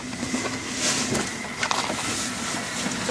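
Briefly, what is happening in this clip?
Model railway train running along the track: a faint steady whine with scattered small clicks and rattles.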